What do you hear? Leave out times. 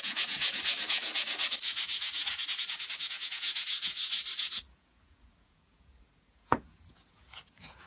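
Small metal grease-gun parts, among them a brass fitting, hand-sanded with sandpaper: fast back-and-forth rasping strokes.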